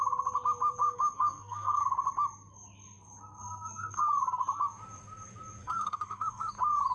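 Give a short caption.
Zebra dove (perkutut) cooing.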